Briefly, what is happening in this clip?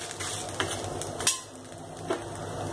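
A metal spatula scraping and clacking against a frying pan as a flatbread is pressed and turned, with light sizzling from the frying.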